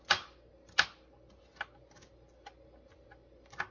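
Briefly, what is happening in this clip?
Knife chopping on a plastic cutting board, slicing limes and garlic cloves.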